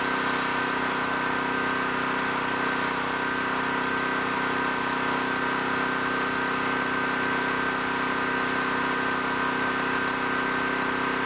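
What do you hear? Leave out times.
An engine idling steadily: an even, unchanging hum with a constant high whine above it.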